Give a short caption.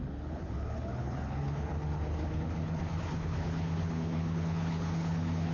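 Tow boat's engine opening up from low revs.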